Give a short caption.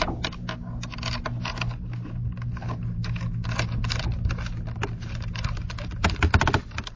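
Metal snap shackles and sheet blocks clinking and clicking against deck padeyes and the teak deck as they are clipped on to rig the gennaker sheets: many sharp clinks one after another.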